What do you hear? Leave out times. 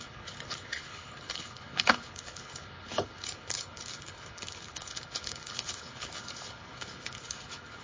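Hands handling the box and plastic packaging of a camera lens protector.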